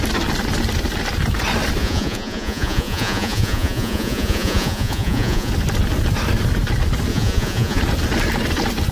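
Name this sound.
mountain bike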